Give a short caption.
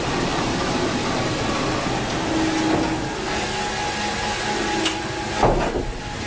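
Sawmill machinery running in a band sawmill hall.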